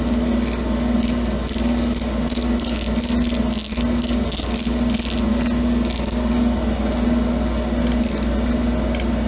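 Screwdriver turning a motor-mount screw in an RC crawler's plastic chassis: irregular small clicks and scrapes, thickest in the middle, over a steady low hum.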